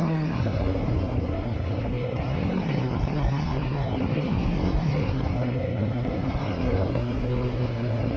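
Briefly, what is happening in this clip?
ATV engine running under way on a rough gravel trail, its pitch rising and falling several times as the throttle opens and closes.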